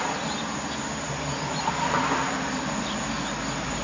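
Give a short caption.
Steady background hum and hiss.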